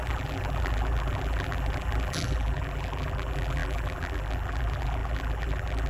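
International 784 tractor engine running steadily with a deep, even hum. A single sharp click cuts through about two seconds in.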